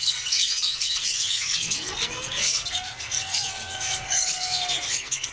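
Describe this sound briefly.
Zebra finches chirping and twittering, a dense, steady high-pitched chatter.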